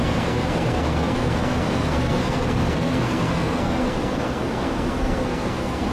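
Water-damage drying equipment running: the steady rush of snail-shell air movers and a commercial Phoenix dehumidifier, with a low hum under it.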